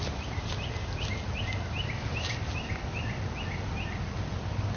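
A bird calling faintly in a run of about ten short, repeated chirps, roughly three a second, each dropping in pitch; the run stops about four seconds in. Low background rumble lies underneath.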